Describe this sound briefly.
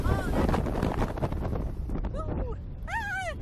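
Two riders on a Slingshot reverse-bungee ride whooping and laughing as the capsule is launched.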